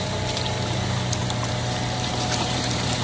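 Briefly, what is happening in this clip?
A boat's motor running at a steady hum.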